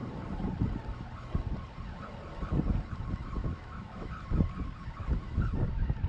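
Wind buffeting the microphone in uneven gusts, a rough rumbling rush.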